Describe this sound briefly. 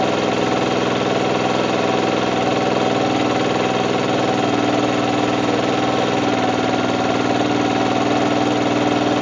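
Portable generator's petrol engine running steadily on wood gas from a homemade gasifier.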